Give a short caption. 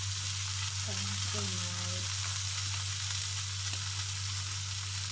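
Salmon steak frying in oil in a nonstick pan: a steady sizzle.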